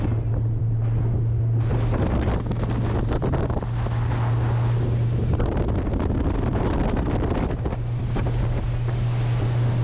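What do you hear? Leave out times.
Motorboat under way: a steady engine hum under heavy wind buffeting the microphone and the rush of water.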